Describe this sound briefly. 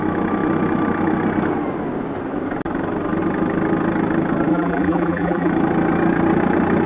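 Rome plow bulldozers (heavy crawler tractors fitted with tree-cutting blades) running, a steady heavy engine note while tearing down rubber trees.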